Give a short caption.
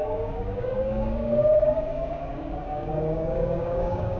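Early Hitachi GTO-VVVF inverter and traction motors of a Tokyu 9000 series train accelerating from a standstill, heard inside the car: a whine of several tones rising together in pitch over the motor and rail rumble.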